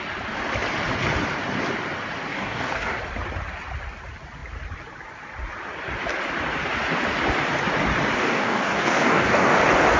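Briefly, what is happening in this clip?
Small waves washing up on a sandy beach.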